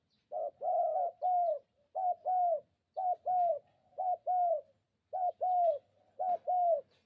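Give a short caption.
Spotted doves cooing.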